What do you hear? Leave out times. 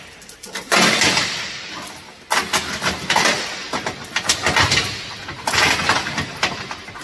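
Steel load-securement chain rattling and clinking in irregular bursts as it is folded and hung on an S-hook, the links knocking inside a metal chain box.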